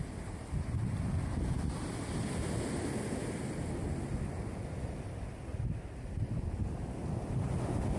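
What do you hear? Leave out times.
Lake waves washing onto the shore in repeated swells, with wind buffeting the phone's microphone as a low rumble.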